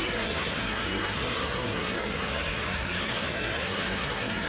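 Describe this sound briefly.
Steady engine and road noise heard from inside a car's cabin in slow traffic, a low rumble with hiss.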